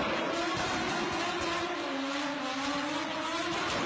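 Toyota JZ-series straight-six engine held at high revs in a burnout, its pitch wavering up and down, over the noise of the rear tyres spinning against the pavement.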